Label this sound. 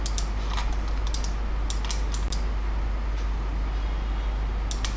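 computer click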